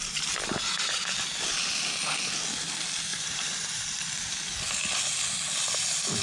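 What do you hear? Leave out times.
Bacon sizzling and crackling in a foil Jiffy Pop popcorn pan on a camp stove.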